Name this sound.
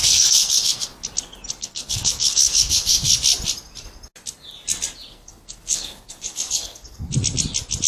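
goldfinch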